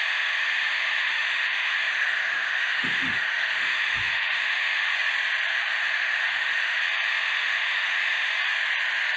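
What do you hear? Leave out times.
Stock electric motor and gearbox of a 1:32 Orlandoo Hunter RC crawler whining steadily as it drives. The pitch dips briefly a couple of times.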